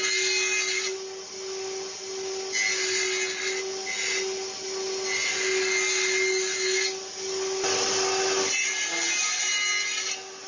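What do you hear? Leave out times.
Table saw on a combination woodworking machine running with a steady hum, its circular blade cutting through a carved hardwood panel.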